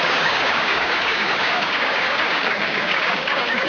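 Audience applauding, a dense steady clapping throughout.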